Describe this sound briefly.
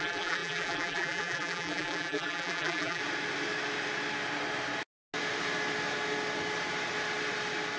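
Fire service smoke-ventilation fan running steadily: a loud, even drone with a fixed multi-tone hum.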